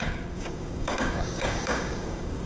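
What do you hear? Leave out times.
Phillips screwdriver turning out a tight screw that holds a laptop's hard-drive bracket: a series of small, irregular clicks and ticks as the screw works loose.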